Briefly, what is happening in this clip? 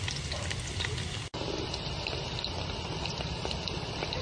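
Chopped garlic frying in hot soybean oil in a metal pot.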